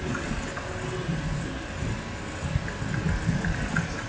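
Pencil drawing on lined notebook paper: irregular rubbing strokes and small knocks, with a faint steady hum underneath.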